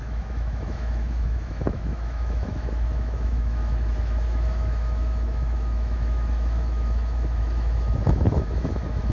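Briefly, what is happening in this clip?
Large tractor's diesel engine running steadily with a deep rumble and a steady whine while towing a Stara seed planter.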